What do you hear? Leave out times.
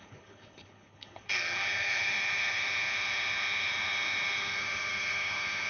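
A few clicks and handling knocks.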